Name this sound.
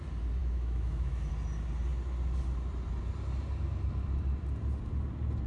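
car interior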